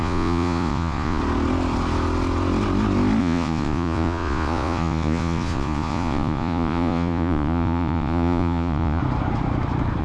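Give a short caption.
Motocross bike engine revving up and falling back over and over as it is ridden round a dirt track.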